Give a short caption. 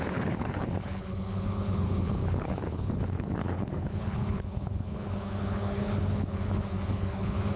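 DJI Phantom quadcopter's electric motors and propellers buzzing steadily, heard from the camera mounted on the drone as it climbs. The pitch dips and rises as the motors speed up and slow down.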